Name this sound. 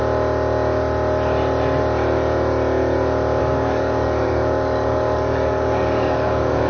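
machine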